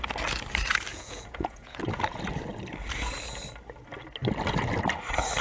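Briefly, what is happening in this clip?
Muffled underwater noise through a GoPro's waterproof housing: water rushing over the housing in irregular surges, with scattered knocks and scrapes.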